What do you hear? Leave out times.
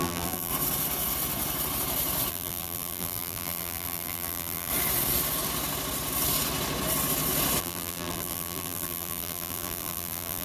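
Homemade engine-driven bandsaw sawmill running steadily while an acacia log is fed through the blade.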